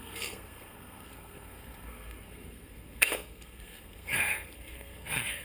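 A man breathing hard after running, with short voiced exhales about once a second starting past the halfway point, close on a chest-mounted microphone over a steady low wind rumble. One sharp click about three seconds in.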